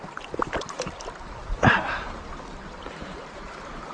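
Small mountain brook running steadily over its bed, with scattered small clicks and one brief, louder sharp sound about two seconds in.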